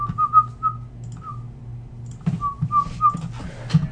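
A person whistling a short run of quick notes, pausing, then whistling a few more, over a steady low electrical hum, with a sharp click near the end.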